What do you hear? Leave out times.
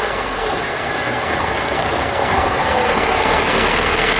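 A van drives over the level crossing and passes close by.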